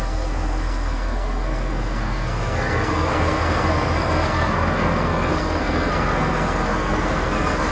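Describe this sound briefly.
Tractor diesel engine running steadily.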